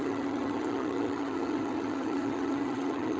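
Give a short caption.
Steady electrical hum with one constant low tone, from an induction cooktop running under a pan.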